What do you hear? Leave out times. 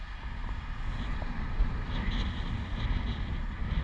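Wind buffeting the microphone of a camera riding along a paved bike path, over a steady low rumble of travel, with occasional faint ticks.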